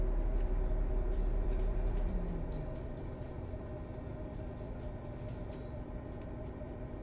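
A steady low motor-like hum with a few faint steady tones drops off about two and a half seconds in, its pitch sliding down as it winds down. Faint rustles and light clicks come from cotton print fabric being smoothed and handled.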